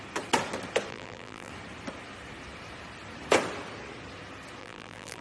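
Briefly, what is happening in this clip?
Cardboard facial tissue boxes being handled and pulled apart.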